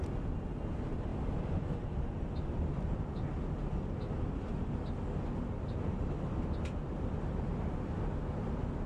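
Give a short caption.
Steady engine and road noise inside a bus cab at highway speed.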